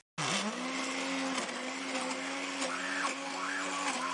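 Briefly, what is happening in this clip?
Electric immersion (stick) blender puréeing fava beans, potatoes and broth into soup in a pot.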